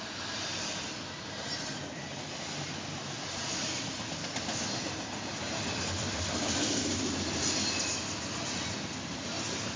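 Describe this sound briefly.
Double-stack intermodal container cars of a freight train rolling past.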